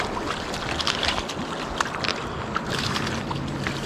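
Outdoor riverbank ambience: a steady wash of river water and wind on the microphone, scattered with small clicks and ticks. A faint low hum comes in about three seconds in.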